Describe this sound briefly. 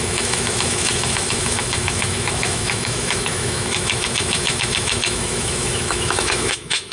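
Light, sharp taps of a curved piece of wood against a bow-drill fireboard at the pile of black char dust in its notch.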